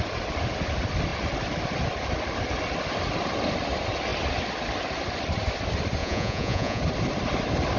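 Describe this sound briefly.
Small surf waves breaking and washing up a sandy beach in a steady wash of noise, with wind rumbling on the microphone underneath.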